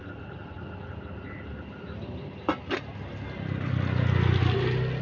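A motor vehicle passing on the street, its engine swelling and fading over about two seconds in the second half. Shortly before it come two sharp knocks in quick succession, from metal cups or a kettle being handled.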